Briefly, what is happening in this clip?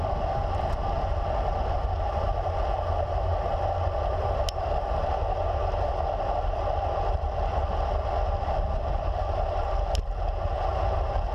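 Steady wind rush and tyre-on-road noise from a road bike rolling along a paved road, picked up by a camera on the handlebars, with two brief ticks.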